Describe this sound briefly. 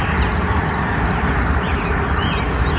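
Dawn insect chorus of crickets chirring in a steady, finely pulsing trill over a low rural rumble.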